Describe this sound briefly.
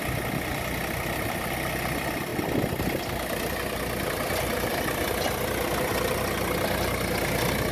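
Swaraj 744FE tractor's three-cylinder diesel engine running steadily under load while driving a gear rotavator through the soil.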